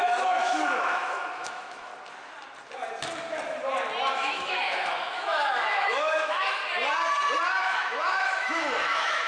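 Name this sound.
basketball bounce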